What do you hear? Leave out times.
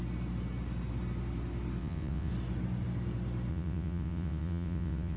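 Bucket truck's diesel engine running steadily, a low, even drone with no change in speed.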